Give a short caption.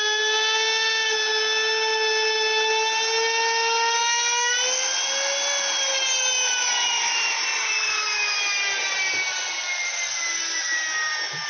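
Handheld trim router running with a steady whine as it cuts a groove along a wooden door panel.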